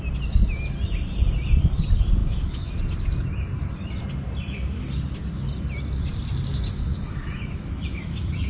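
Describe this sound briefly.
Songbirds chirping and trilling on and off throughout, over a steady low rumble.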